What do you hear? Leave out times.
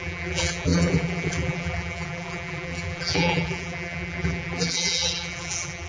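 Sharp metallic clinks and knocks of a VW Kombi air-cooled cylinder barrel being handled on a steel fixture, about five separate strikes spread out.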